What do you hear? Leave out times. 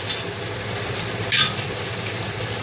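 Steel spoon stirring dal in a stainless-steel pot, clinking against the metal a few times with a short ring.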